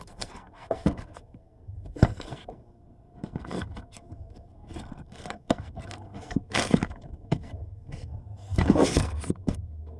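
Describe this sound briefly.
Scissors cutting and hands scraping, knocking and tearing at a cardboard toy box, in irregular clicks and short scrapes.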